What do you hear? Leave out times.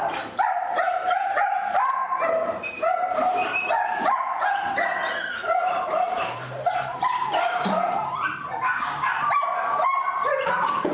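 Dogs barking and yipping without a break, many short calls at different pitches overlapping.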